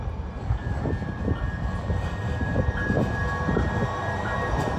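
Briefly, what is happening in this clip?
TRAX electric light rail train passing close by: wheels rumbling and clicking on the rails under a steady electric whine.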